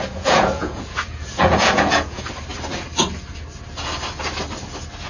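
Charcoal being handled in a metal chimney starter: light scraping, with three sharp knocks spread over the first three seconds.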